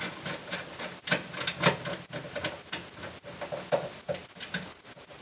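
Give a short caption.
Romex cable being worked through a cable connector into a metal sub-panel.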